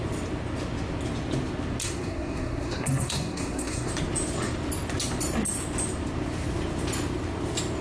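Table eating sounds: a fork clicking and scraping on a plate, with chewing and mouth noises, as short irregular clicks over a steady low hum.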